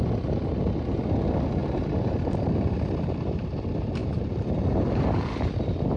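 Dirt bike being ridden, a low engine rumble mixed with heavy wind buffeting on the microphone.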